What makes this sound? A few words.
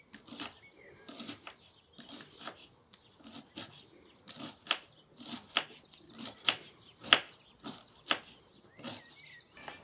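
knife chopping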